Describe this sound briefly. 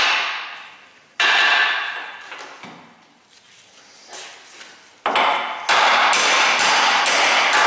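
Hammer blows on a steel driver set on a U-joint bearing cup in a driveshaft yoke, each with a metallic ring.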